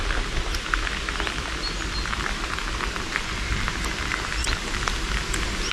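Outdoor wind rumbling on the microphone under a steady crackling patter of small ticks, with a few short high chirps now and then.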